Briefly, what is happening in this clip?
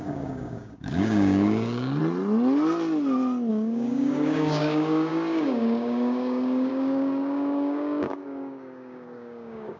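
BMW M4 F82's S55 twin-turbo straight-six through an Active Autowerke equal-length exhaust, revved hard. It opens with a couple of short, sharp blips.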